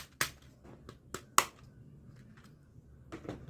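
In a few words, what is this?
toy gun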